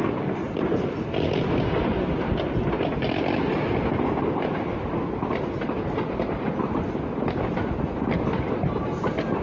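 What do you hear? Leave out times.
Many fireworks and firecrackers going off at once, a dense, unbroken crackle of overlapping bangs and pops.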